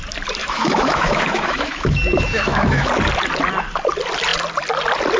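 Double-bladed kayak paddle dipping into river water, with irregular splashing and dripping from the blades on each stroke; the splashing starts about half a second in.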